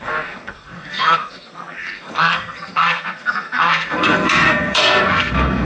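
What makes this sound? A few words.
farm fowl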